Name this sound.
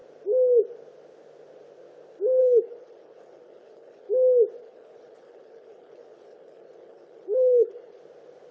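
owl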